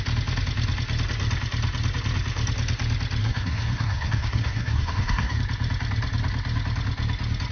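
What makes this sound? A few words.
motorcycle engine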